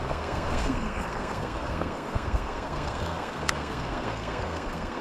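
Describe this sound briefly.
Steady rush of river water.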